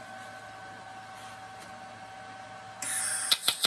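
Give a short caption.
MIG welder arc crackling as weld wire is laid into a hollow steel spark plug body to fill it.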